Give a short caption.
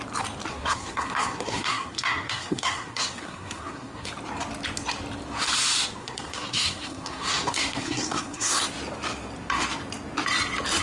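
Wooden spoons and chopsticks clinking and scraping against a metal pan and glass bowls, with chewing of mixed rice. A steady low hum runs underneath.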